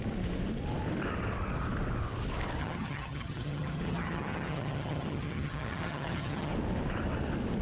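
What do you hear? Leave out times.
Wind buffeting the microphone during a fast run down a groomed ski slope, with the hiss and scrape of edges on the snow swelling and easing with each turn.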